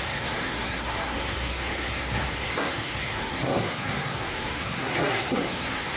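Broom sweeping floodwater across a wet floor: a few short swishes and splashes over a steady hiss.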